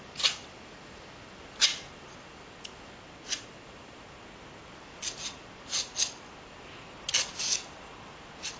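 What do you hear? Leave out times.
Metal palette knife spreading and dabbing thick acrylic paint on a canvas.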